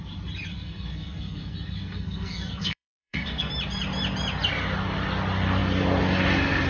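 Birds chirping in quick series over a steady low hum, with the sound cutting out completely for a moment about three seconds in.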